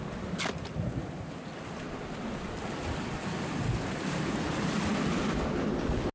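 Sea surf washing against the rocks below, mixed with wind buffeting the microphone, growing slightly louder; a single sharp knock about half a second in. The sound cuts off suddenly near the end.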